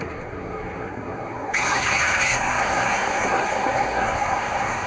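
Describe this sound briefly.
Jeep Wrangler remote start.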